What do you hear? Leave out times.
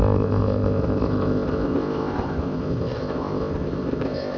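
Riding lawn mower's engine running loud and steady while cutting grass.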